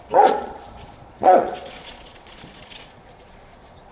Maintenon, France - Pepita the dog
In a small path with big unruffled concrete walls, a dog is barking. It's name is Pepita. We know perfectly it barks the same everytime we pass here. This place is really a small city of dogs, it's shouting in every street !